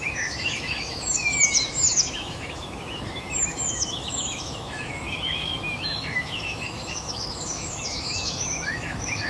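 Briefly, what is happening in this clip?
Many small birds chirping and twittering over a steady outdoor hiss, as at a weaver bird nesting site.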